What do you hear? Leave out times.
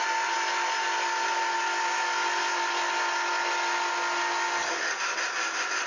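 Loud, steady whine of an electric motor or power tool.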